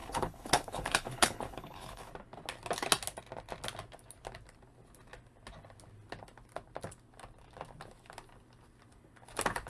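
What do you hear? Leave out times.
Clear plastic action-figure packaging, a plastic bag and a clear plastic tray, crinkling and clicking irregularly as hands work the figure out of it, with quieter stretches in between.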